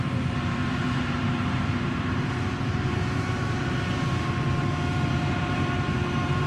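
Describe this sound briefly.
Heavy multi-axle military truck engine running steadily with a whine.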